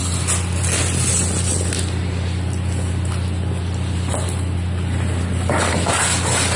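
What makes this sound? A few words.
cardboard box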